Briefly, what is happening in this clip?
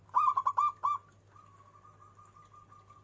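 Zebra dove (perkutut) cooing: six bouts of quick staccato cooing notes.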